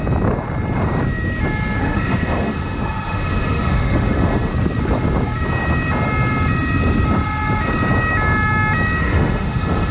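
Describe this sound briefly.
Ambulance two-tone siren alternating steadily between a high and a low pitch.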